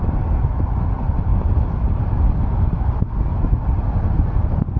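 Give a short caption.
Car driving at highway speed: a steady low rumble of road and engine noise.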